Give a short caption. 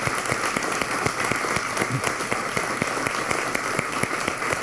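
Steady, sustained applause from a standing studio audience and cast: a standing ovation.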